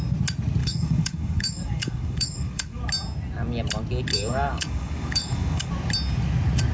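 Zippo lighter lid flicked open and snapped shut over and over: sharp metallic clicks with a bright ring, about two or three a second, played to show off the lighter's sound.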